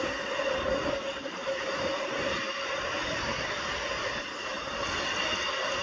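Autorack freight cars rolling past on the rails: a steady rumble of wheels on track, with a constant whining tone running through it.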